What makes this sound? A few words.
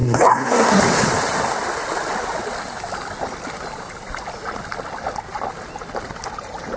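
dog splash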